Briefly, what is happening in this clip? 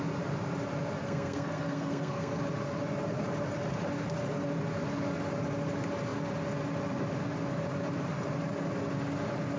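Concrete mixer truck's diesel engine running steadily under load with a faint high whine.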